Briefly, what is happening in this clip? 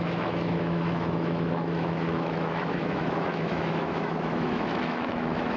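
Police helicopter flying low overhead: the steady sound of its four-bladed rotor and engine.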